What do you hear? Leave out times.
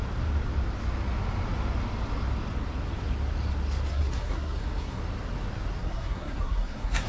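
Car driving through city traffic: steady engine and road noise, with the engine pitch shifting as the car speeds up and slows.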